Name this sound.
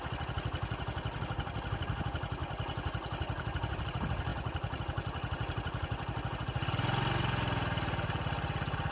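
vehicle engine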